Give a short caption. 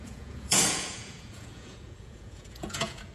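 Metal knocks and clinks from working the timing cover off a Subaru EZ30R engine.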